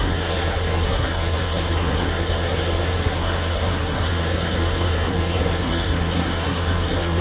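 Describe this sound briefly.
Kayak's electric motor running steadily under way: an even hum with a faint steady whine.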